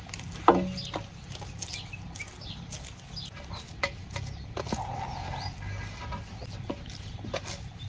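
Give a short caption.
Hands kneading soft dough in a steel basin: soft slaps, squishes and small knocks against the metal.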